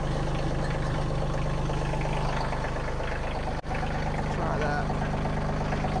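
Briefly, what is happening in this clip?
Kioti CK2610 compact tractor's three-cylinder diesel engine idling steadily.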